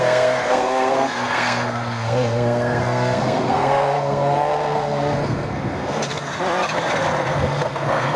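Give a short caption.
Rally cars driven flat out past one after another, engines revving high and dropping again at each gear change, with tyres scrabbling on a loose, dusty surface.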